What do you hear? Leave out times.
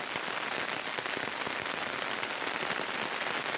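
Heavy rain falling steadily on a wet wooden deck and gravel ground, an even hiss dotted with the sharp splashes of many separate drops.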